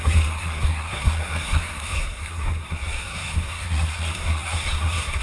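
Water sloshing and splashing against a horse's chest and neck as it moves through deep water, with an irregular low rumble on the microphone.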